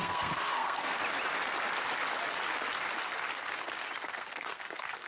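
Crowd applauding, the clapping dying away over the few seconds.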